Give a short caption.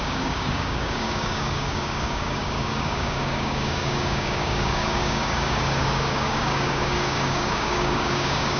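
City street traffic: vehicle engines running with steady road noise.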